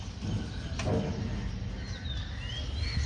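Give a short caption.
Outdoor ambience of birds calling, many short falling chirps throughout.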